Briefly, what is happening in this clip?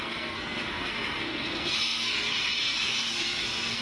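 Steady rumble and hiss of urban traffic with a constant low hum.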